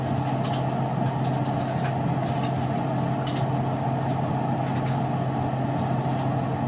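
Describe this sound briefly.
Steady background hum and hiss with scattered faint clicks.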